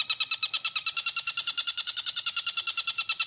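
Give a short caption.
Oriental dollarbird (tengkek buto) giving its long cackling call, a fast, unbroken rattling chatter that wavers a little in pitch.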